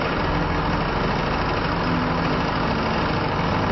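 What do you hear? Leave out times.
Heavy-duty double-needle industrial sewing machine running steadily, stitching a seam.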